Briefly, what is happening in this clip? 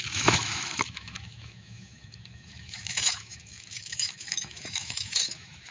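Metallic jingling and clinking with rustling, in three spells.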